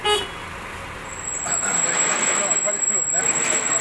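A short car-horn toot just after the start, then steady street traffic noise with indistinct voices and a thin, steady high-pitched whine.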